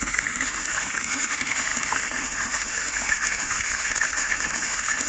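Small woodland brook bubbling and trickling over stones and roots at a little drop, a steady babble of running water.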